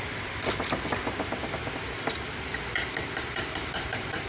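Steel file scraping against a sintered 17-4 stainless steel part: a few short metallic scrapes about half a second in, then a quick run of short strokes, about five a second, from about two and a half seconds in. The hard, ringing bite of the file is the sign the part has sintered into solid steel.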